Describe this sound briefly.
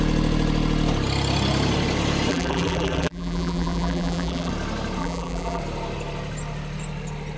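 Tractor diesel engine running steadily while driving the fan of a Shaktiman Vineyard-600 air-blast sprayer, which is spraying mist.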